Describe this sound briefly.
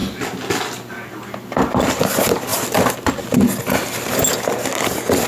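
Clear plastic bags crinkling and rustling as hands rummage through a cardboard box of bagged items and handle a zip-lock bag.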